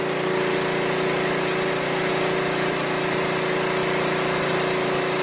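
Snapper riding lawn mower's engine running steadily at one constant speed.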